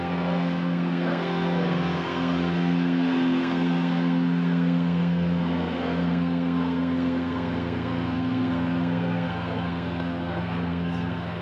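Engine and propeller of a light single-engine aircraft running as a steady hum during its landing roll, the pitch shifting slightly a couple of times; the sound cuts off at the very end.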